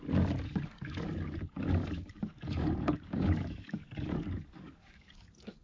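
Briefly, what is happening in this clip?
Liquid sloshing and splashing as a gloved hand stirs and fishes through dirty liquid in a cut-open plastic jug.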